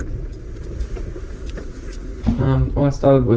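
Car cabin sound as the car pulls slowly into a carport: a low rumble from the car with light metallic jingling of keys. A man's voice starts about two seconds in.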